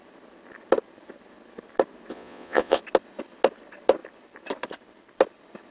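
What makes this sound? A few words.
computer mouse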